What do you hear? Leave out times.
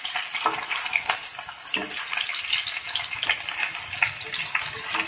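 Salmon steaks sizzling as they fry in oil in a pan, with a few light taps and scrapes of a spatula and tongs against the pan.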